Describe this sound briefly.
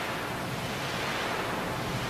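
Heavily processed, noise-like audio made from a person's singing mangled in Audacity. A steady high hiss.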